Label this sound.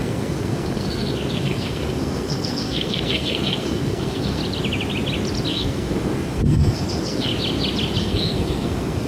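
songbird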